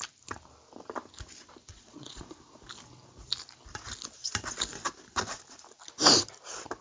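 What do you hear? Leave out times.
Close-up eating sounds of a man eating rice and potato curry by hand: repeated wet chewing and lip smacks, with fingers scraping a steel plate.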